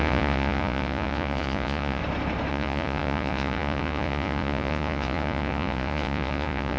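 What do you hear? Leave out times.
Mercedes-Benz Unimog U1700L truck's diesel engine running steadily.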